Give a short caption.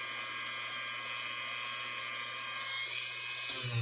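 Dremel rotary tool running at high speed with a steady high whine.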